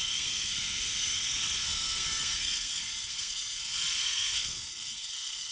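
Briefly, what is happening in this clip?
Go-kart engine at racing speed, its pitch climbing under acceleration and dropping back into the corners several times, over a heavy low rumble of wind on the onboard microphone.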